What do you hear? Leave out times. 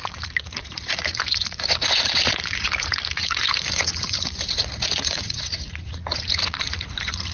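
Call ducks feeding in a small pool of water: bills dabbling and splashing with wet dribbling sounds, mixed with irregular crisp crunches as they bite and tear at a cabbage leaf.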